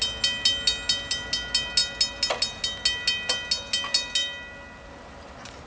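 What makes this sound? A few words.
crossing bell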